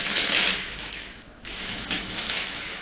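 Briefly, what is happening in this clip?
Loose cardboard jigsaw puzzle pieces being stirred and swept by hands across a wooden tabletop, a continuous rustling clatter.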